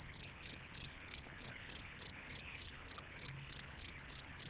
Corbonod, France - Locusts
Locusts are singing in the grass during a hot summer evening in Corbonod, a small village where grape vine are everywhere and beautiful.